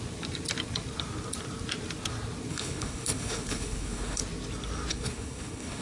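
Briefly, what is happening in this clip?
Scattered light clicks and ticks from a hand tool being worked on the piston bolt of an air-suspension compressor as the bolt is tightened, about nine sharp clicks at uneven intervals.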